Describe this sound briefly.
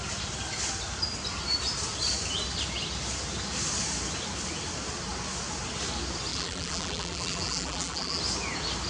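Outdoor ambience: a steady hiss of background noise with scattered short, high chirps throughout and a couple of brief falling calls.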